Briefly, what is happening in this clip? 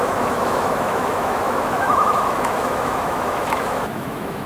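Common loon calling faintly across the water.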